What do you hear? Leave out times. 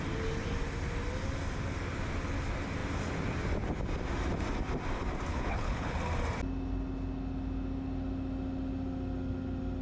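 Diesel engine of a heavy construction machine running steadily under work.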